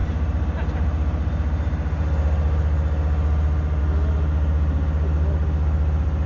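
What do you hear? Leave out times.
Diesel engine of an asphalt paver running steadily at constant speed, loud and even, heard up close.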